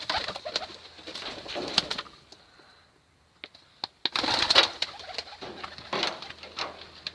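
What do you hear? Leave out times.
Domestic pigeons cooing.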